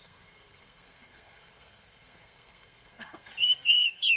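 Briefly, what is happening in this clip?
Oriental magpie robin singing in slow, spaced phrases.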